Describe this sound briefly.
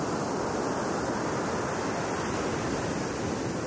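Ocean surf breaking and washing up a sandy beach.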